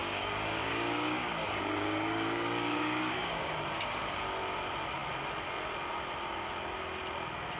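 Motorcycle engine rising in pitch twice as the bike accelerates, over steady wind and road noise. In the second half the engine settles into a steadier, quieter cruise.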